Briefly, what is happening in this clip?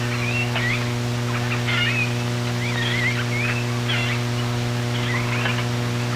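Jungle ambience: many short chirping animal calls, frog-like, repeating throughout over a steady low electrical hum.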